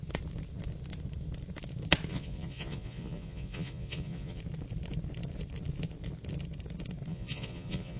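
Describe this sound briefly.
Wood fire crackling: irregular sharp pops and snaps over a low, steady rumble of burning flames.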